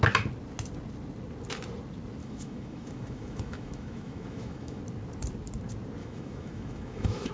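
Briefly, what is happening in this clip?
Light clicks and taps of small metal parts as replacement ball bearings are fitted onto a jog-wheel magnetic encoder's shaft and the shaft is twisted by hand.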